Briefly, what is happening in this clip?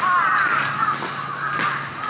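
A flock of birds calling together in dense, overlapping chatter.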